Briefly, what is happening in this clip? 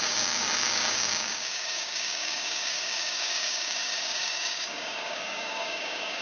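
Electric arc welding steel gussets, laying solid weld beads.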